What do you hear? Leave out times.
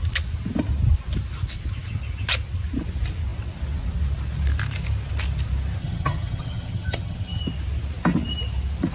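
Kitchen knife peeling an unripe green mango by hand: irregular small clicks and scrapes as the blade cuts through the skin.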